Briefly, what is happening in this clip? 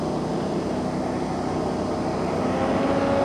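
Rescue hovercraft's engine and ducted propeller running steadily as it crosses water and mud.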